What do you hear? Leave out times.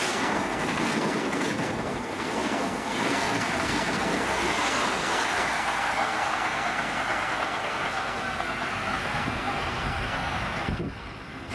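An Endeavour diesel railcar set running past and fading away.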